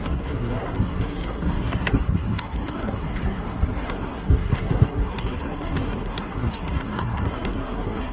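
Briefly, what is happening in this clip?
Mountain bike ridden along a dirt woodland trail: wind buffeting the microphone over a low rumble of tyres on the dirt, with frequent small clicks and rattles from the bike over bumps.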